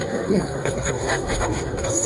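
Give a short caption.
Miniature schnauzer panting while digging into an animal hole, its paws scraping the dirt in quick, scattered scratches.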